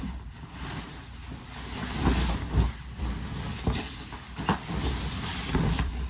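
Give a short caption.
Bedding fabric rustling and swishing as a duvet cover and comforter are pulled, shaken and stuffed together by hand, with several soft thumps as the bedding lands on the mattress.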